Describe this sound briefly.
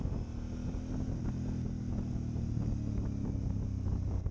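Suzuki V-Strom 650's V-twin engine running under way. Its note rises and falls as the throttle opens and closes through the bends, with short dips a few times, over a steady rush of wind and road noise.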